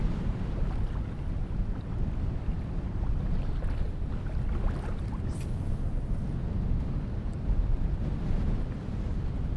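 Strong wind buffeting the microphone in a steady low rumble.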